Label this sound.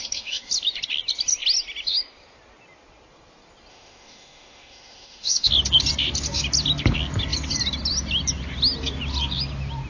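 bird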